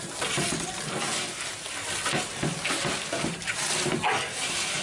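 A hand mixing raw sliced onions, garlic, bay leaves and spice powders with mustard oil in a large aluminium pot: an uneven run of rustling strokes.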